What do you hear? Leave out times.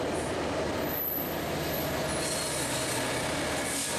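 Twelve-car GO Transit bilevel commuter train rolling over a steel truss bridge.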